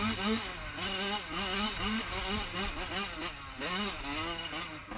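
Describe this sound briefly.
Yamaha YZ85 two-stroke single-cylinder engine revving up and down over and over as the rider works the throttle on the trail, heard from a helmet camera.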